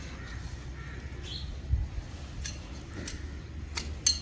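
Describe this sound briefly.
Hoof nippers cutting and clicking on a calf's hooves during hoof trimming: a few sharp clicks.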